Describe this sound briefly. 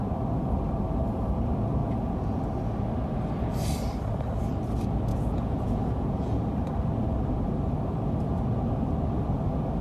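Steady road and engine noise inside a moving car's cabin.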